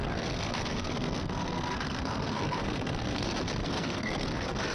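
Loud, steady rush of wind buffeting the microphone as a rider on the Tonnerre de Zeus wooden roller coaster travels at speed. A faint held high note comes through the rush about two seconds in.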